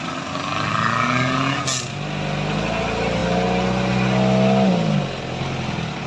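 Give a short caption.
Off-road vehicle engine pulling steadily in low gear over a rough forest track.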